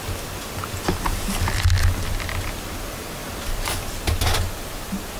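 A cat stepping across a desk and over a loose wooden slat rack: a few scattered knocks and clicks of paws and wood, the loudest a dull thump about two seconds in.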